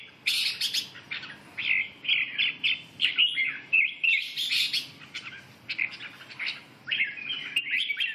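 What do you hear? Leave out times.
Caged red-whiskered bulbuls singing: runs of rapid, bright chirps and short warbled phrases, broken by brief pauses.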